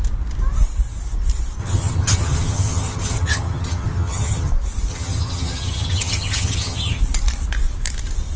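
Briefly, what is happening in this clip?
Aerosol spray paint can hissing in repeated short bursts as paint is sprayed onto a wall, over a steady low rumble.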